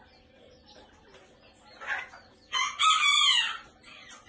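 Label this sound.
rooster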